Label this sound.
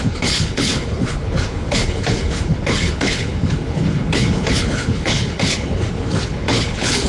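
freight train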